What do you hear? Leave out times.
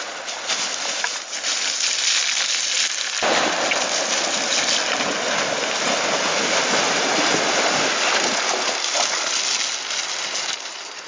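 Wild boar moving and rooting through dry scrub and stones close by.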